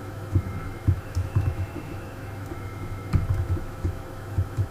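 Typing on a computer keyboard: irregular keystrokes tapping at an uneven pace, with a sharper key strike a little past halfway.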